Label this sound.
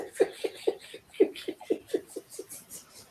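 laughter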